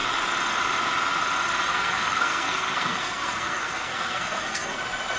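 Dump truck's diesel engine running steadily at low revs as the truck creeps onto a flat river ferry, with a faint steady whine over it.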